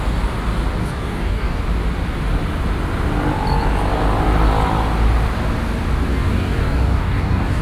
Sec., Dunhua S. Rd., Da’an Dist., Taipei City - Waiting for the green light
Traffic Sound, Bird calls, Waiting for the green light, Separate island